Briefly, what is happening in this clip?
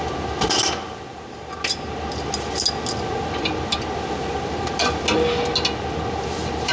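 Metal hand tools and brake parts clinking and clanking now and then during bus brake-shoe work.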